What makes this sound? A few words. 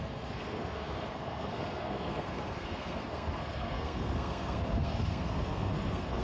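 jet engine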